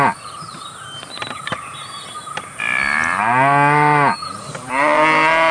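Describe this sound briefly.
Cows mooing.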